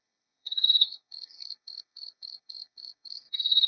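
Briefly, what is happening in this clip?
Katydid calling.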